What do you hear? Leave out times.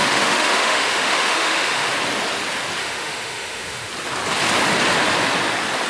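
Ocean surf: waves breaking and washing up the shore, swelling and fading in slow surges.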